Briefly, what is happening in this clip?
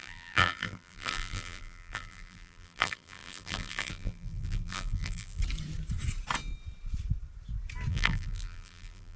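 Dry sticks snapping and clattering as they are broken by hand and laid into a stone fire pit.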